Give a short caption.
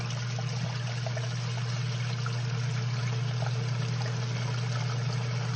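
Electric sump pump running in its pit with a steady low hum over the sound of water.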